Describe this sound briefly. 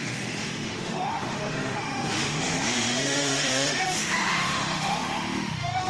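Motocross dirt bike engines revving up and down over and over as the bikes race over the jumps of a dirt track, with people's voices mixed in throughout.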